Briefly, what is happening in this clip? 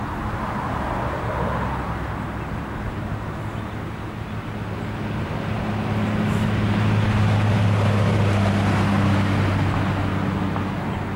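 A motor vehicle passing by.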